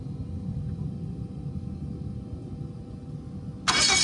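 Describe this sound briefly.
Viking 130 aircraft engine with propeller being cranked by its starter.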